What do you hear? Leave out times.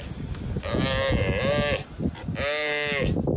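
Oryx bleating in distress while being eaten alive by African wild dogs: about six drawn-out, moaning calls, each bending up and down in pitch, with low scuffling between them.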